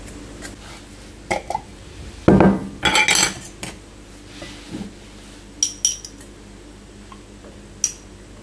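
Cookware and utensils being handled: pots, pans and metal utensils knocked and set down. There is one heavy knock about two and a half seconds in, then a quick run of clinks, and a few sharp single clinks later on.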